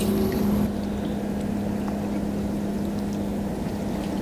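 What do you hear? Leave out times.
Steady, even hum of a boat motor, holding one pitch throughout.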